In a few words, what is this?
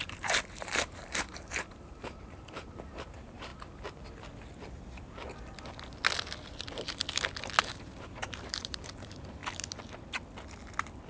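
chewing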